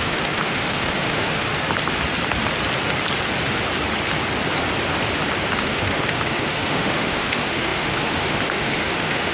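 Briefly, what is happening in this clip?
Steady rain falling under a rainforest canopy: an even hiss of rain with scattered single drips, a few of them louder than the rest.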